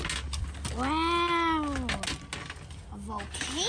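A child's drawn-out wordless vocal sound, about a second long, rising then falling in pitch. Around it come sharp clicks and crackles of a soft red plastic mold being pulled off a plaster volcano cast on a metal baking tray.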